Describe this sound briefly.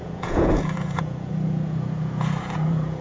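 A steady low machine hum.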